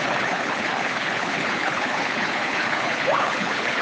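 Shallow rocky stream rushing steadily over and between boulders, a continuous even water noise.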